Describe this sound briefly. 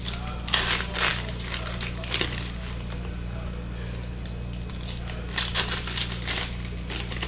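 Bowman Sapphire trading-card pack wrappers crinkling in three spells as packs are torn open and the cards handled, over a steady low hum.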